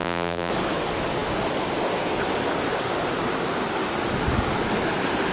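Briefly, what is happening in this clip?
Steady rushing of flowing river water.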